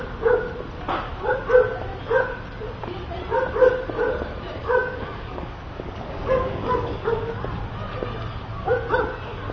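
A dog barking again and again, in quick runs of two or three barks with short pauses between, over a steady low rumble.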